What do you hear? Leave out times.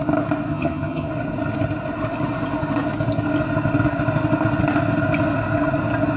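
Drip coffee maker brewing: a steady droning tone with irregular pops and sputters as the heated water boils up through the machine.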